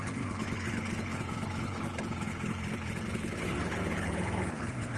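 Buran 640 snowmobile's two-stroke twin-cylinder engine idling steadily.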